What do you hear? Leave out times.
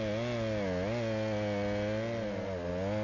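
Two-stroke chainsaw cutting into a tree trunk with a dull chain, running at high revs that repeatedly sag and pick back up as the engine labours in the cut.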